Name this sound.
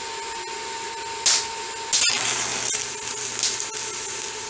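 welding arc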